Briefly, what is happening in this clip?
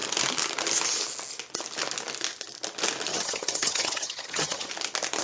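Corn chip bag crinkling and crackling as it is tugged and pulled open by hand.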